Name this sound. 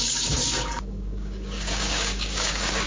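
kitchen tap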